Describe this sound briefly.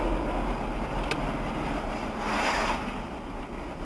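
A car driving, heard from inside the cabin: a steady low engine and road hum.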